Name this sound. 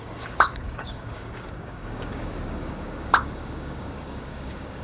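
bird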